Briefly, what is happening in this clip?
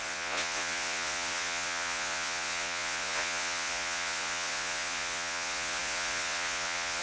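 Creek water running steadily over and through a beaver dam, an even rushing hiss, with a few faint clicks later on.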